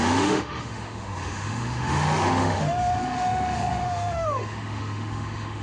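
Monster truck engine revving hard in two bursts as the truck climbs onto and crashes over cars. After the second burst, a high steady whine holds for under two seconds and then falls away, over the engine's steady running.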